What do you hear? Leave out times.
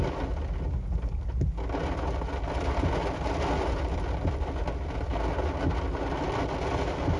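Steady downpour of rain with dense pattering during a thunderstorm. A low rumble of thunder swells late on.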